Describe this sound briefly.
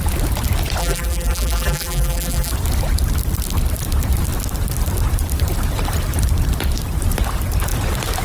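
Fire crackling with irregular sharp pops, a few of them louder, over steady running and trickling water.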